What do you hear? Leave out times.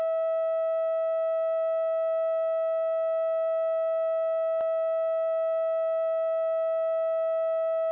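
Steady line-up reference tone recorded with the colour bars at the head of an analogue videotape.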